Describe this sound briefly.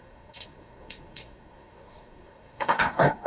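Light, scattered clicks and taps from handling a freshly loaded .45 Colt cartridge at a single-stage reloading press.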